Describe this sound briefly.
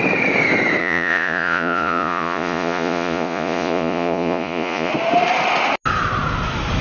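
JR West 223 series electric train pulling out of a station, its VVVF inverter and traction motors whining in gliding pitches that rise as it gathers speed.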